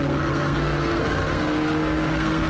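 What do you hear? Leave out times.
Sport compact race car's engine running hard under throttle, heard from inside the car.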